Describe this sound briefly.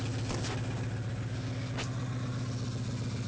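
2004 Ford F-350's straight-piped 6.0 Power Stroke V8 turbodiesel idling, loud and steady with an even rapid pulse from the open exhaust, still cold after a start in about 8°F weather.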